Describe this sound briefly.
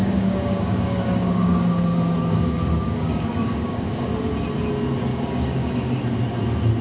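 Electric tram running along the street rails, heard from the driver's cab: a steady rumble of wheels on track, with the drive's whine falling slowly in pitch as the tram slows.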